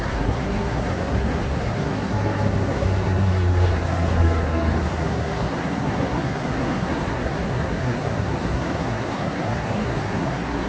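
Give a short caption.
Whitewater of the Eisbach standing river wave rushing steadily, a constant roar of fast water breaking over the riverbed step.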